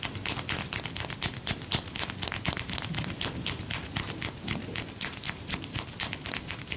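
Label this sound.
hands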